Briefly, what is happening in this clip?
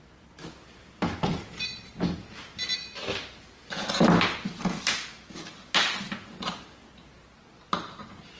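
Parts being fitted into a 3D-printed plastic box by hand: irregular light knocks and clicks.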